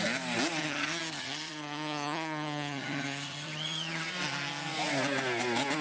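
Racing 135cc motorcycle engines running hard through a corner, more than one at once, their pitch rising and falling as the riders roll off and open the throttle.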